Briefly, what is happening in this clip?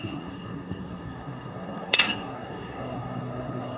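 Metal baseball bat hitting pitched balls.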